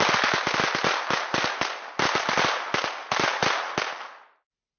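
Bangers (firecrackers) going off in a rapid, irregular string of sharp bangs over continuous crackling, dying away about four and a half seconds in.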